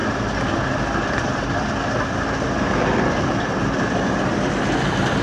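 Steady road-traffic noise: a continuous hum of vehicle engines with no single event standing out.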